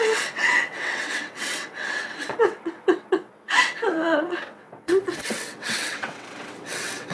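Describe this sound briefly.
A woman sobbing: ragged gasping breaths and short whimpering cries in uneven bursts.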